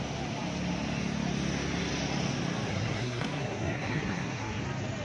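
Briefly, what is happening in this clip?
Busy street ambience: steady traffic noise from passing motorcycles and vehicles, mixed with the chatter of a waiting crowd.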